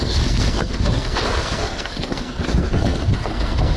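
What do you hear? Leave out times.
Mountain bike descending a rough downhill trail: tyres rumbling over dirt and the bike rattling with many sharp knocks over roots and rocks, with wind buffeting the camera's microphone.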